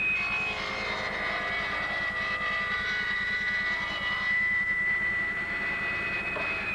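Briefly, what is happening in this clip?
Table saw ripping a board along the grain.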